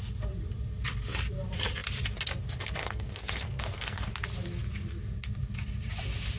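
A clear plastic sleeve crinkling and paper inserts rustling as they are handled, in a run of sharp crackles and scrapes that grows denser near the end. A steady low hum runs underneath.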